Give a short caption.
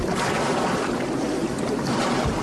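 Wind and sea waves on the open deck of a surfaced submarine.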